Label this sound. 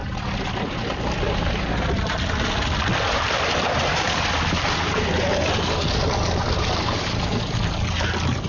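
fish splashing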